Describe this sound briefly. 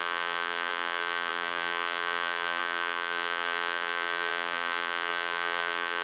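8mm film projector running: a steady mechanical whir with a constant high-pitched whine over it, unchanging throughout.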